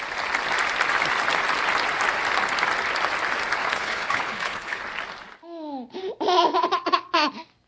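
Applause with crowd chatter for about six seconds, then it stops suddenly and a few short, high, laugh-like squeals follow, some falling in pitch.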